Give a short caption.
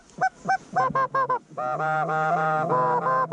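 Canada goose honks and clucks.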